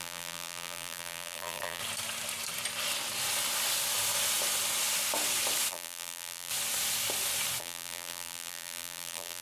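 Masala of ground spices, tomato and ginger-garlic paste sizzling in oil in a nonstick frying pan, stirred with a spatula that scrapes and clicks against the pan now and then. The sizzle grows louder about two and a half seconds in, as the masala is fried until the oil separates from it.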